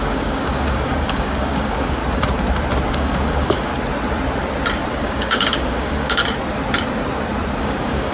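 Scattered clicks of a computer keyboard and mouse, about ten in all, with a quick little run of them a little past the middle, over a steady low hiss.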